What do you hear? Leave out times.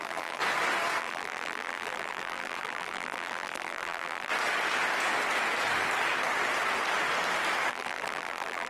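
Large concert audience applauding, a steady, unbroken sound of many hands clapping.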